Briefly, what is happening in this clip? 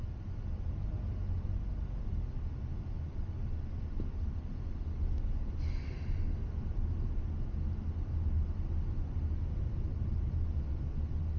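Road and engine noise inside the cabin of a Hyundai Staria Lounge van driving on a city road: a steady low rumble.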